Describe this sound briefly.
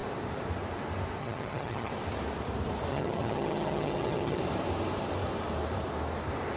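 Ocean surf breaking and washing up a sandy beach: a steady rushing wash that slowly swells and eases as the waves come in.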